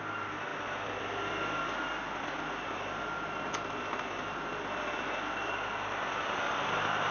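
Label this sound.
tractor engine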